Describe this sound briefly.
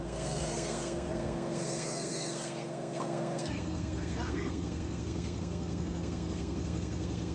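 Corded electric hand drill running as it bores into a polished wooden table top.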